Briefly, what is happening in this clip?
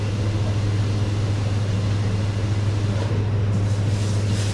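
A steady low hum runs throughout.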